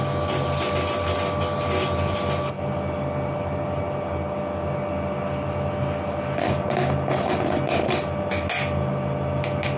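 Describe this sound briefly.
Kitchen knife chopping an onion on a wooden cutting board.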